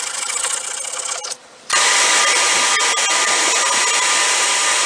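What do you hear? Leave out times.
A thin wooden wedge clamped in a bench vise is filed by hand in a few long strokes.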